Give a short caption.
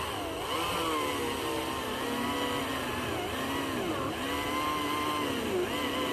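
Greenworks 82V GS181 battery-powered electric chainsaw cutting through a log. Its motor whine dips in pitch as the chain bogs down in the wood and climbs back again, several times.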